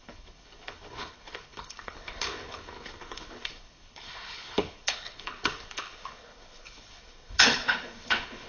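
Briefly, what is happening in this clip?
Irregular small clicks, taps and scrapes of a screwdriver and fingers working at the rim of a motorcycle helmet, prying out a small microphone and its wire.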